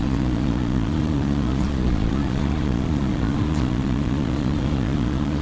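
Steady low electrical or machine hum made of several constant low tones, with two faint clicks partway through.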